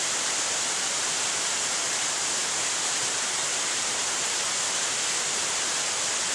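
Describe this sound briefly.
Waterfall rushing, a loud, steady hiss of falling water that never lets up.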